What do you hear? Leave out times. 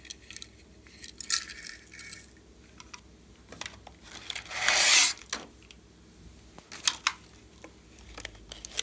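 Small hard plastic containers handled close to the microphone: irregular clicks and taps, with a few longer rubbing scrapes.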